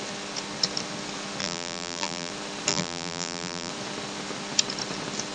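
A few faint, scattered computer keyboard keystrokes as code is typed, over quiet room tone with a faint steady hum.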